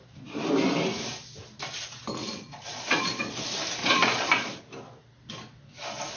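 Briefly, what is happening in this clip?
Baked chickpea crackers sliding off a baking sheet and clattering into a bowl in two bouts of rattling. Lighter clicks follow as they are settled in the bowl by hand.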